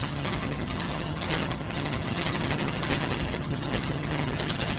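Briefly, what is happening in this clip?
Truck driven on a flat tire over a dirt road, heard from inside the cab: a rapid, continuous clatter and rattle over a low rumble, growing slightly louder.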